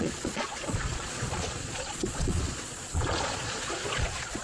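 Water splashing and sloshing as a hooked fish thrashes at the surface of a small stream, with a few sharp clicks; the loudest click comes about two seconds in.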